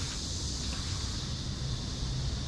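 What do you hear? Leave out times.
A steady, high, shrill hiss of a cicada chorus in the trees, with a low rumble of wind buffeting the microphone underneath.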